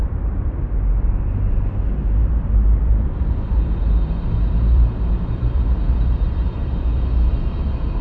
Central Area, Cluj-Napoca, Rumänien - Cluj, catholic church
Inside the catholic church. The sound of reverbing traffic inside the wide and high open reflective hall. Silent steps and whispers of the visitors. At the end also sound of an outdoor construction.
international city scapes - topographic field recordings and social ambiences
Cluj-Napoca, Romania